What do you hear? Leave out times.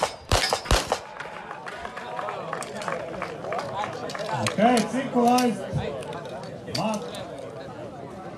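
A short shot-timer beep.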